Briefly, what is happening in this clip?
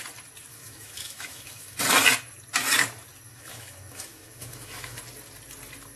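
A metal slotted spoon stirring thick, wet mutton curry in an earthen clay pot: squelching of the gravy with irregular scrapes and knocks of the spoon against the pot, over a steady low hum.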